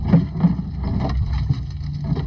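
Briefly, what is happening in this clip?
Wire-mesh crawfish trap being handled on a boat deck, the wire cage rattling and knocking against the hull, with several sharp knocks standing out, over a steady low hum.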